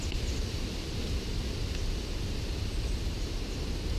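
A single sharp smack a fraction of a second in: a hand clamping down on a bare thigh to roll strands of mat rush leaf fibre into cordage. Around it is a steady background hiss.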